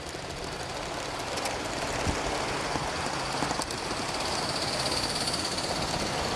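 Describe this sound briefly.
Gauge 1 live-steam model train running along its metal track.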